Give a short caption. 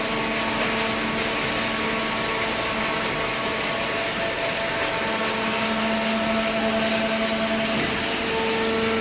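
A running hydraulic waste-paper baler installation: a steady motor-and-pump drone under a constant hiss.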